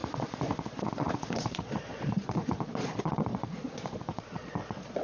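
Handling noise from a camera tripod being adjusted: a run of small, irregular clicks, taps and rattles, with one sharper click a little under one and a half seconds in.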